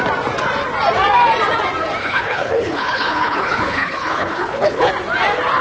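Indistinct chatter of several voices talking over one another, with no single clear speaker.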